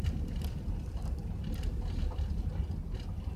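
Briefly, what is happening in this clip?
A vehicle driving across a salt flat, heard from inside the cabin.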